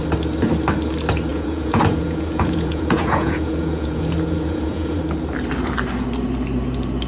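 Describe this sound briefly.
A spatula stirring grated mozzarella into penne in a thick, creamy sauce in a nonstick frying pan.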